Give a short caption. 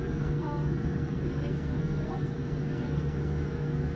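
Steady cabin noise inside a Boeing 787-9 on the ground, a loud even low drone with a constant hum from the idling engines and cabin air system.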